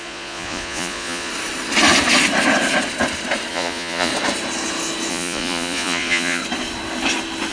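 Huter W105-GS electric pressure washer running with a steady hum while its high-pressure jet hisses and spatters against a car tyre and steel wheel rim. The spray noise gets louder and more uneven about two seconds in.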